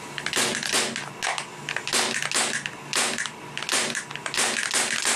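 Socomgear KelTec PMR30 CO2 airsoft pistol clicking and snapping about a dozen times at an uneven pace as it is repeatedly triggered and worked, some clicks in quick pairs. Its CO2 has probably all leaked out.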